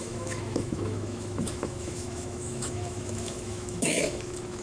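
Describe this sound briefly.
Hands handling a Kinder Joy egg's plastic toy capsule and its small plastic toy pieces: scattered clicks, taps and crinkles over a faint steady hum.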